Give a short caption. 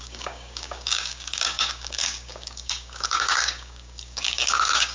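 Crunching and chewing of crispy pata, the deep-fried pork knuckle's crackling skin, as two people bite into and chew pieces. The crunches come irregularly throughout.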